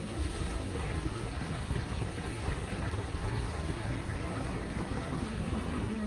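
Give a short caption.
Large modern farm tractors, a John Deere and a Fendt among them, with their diesel engines running loud and steady as they drive past one after another.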